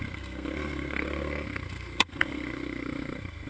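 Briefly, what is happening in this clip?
Quad (ATV) engine running hard on a wet dirt trail, its pitch rising and falling with throttle and shifts, with tires splashing through puddles and a few sharp knocks over bumps.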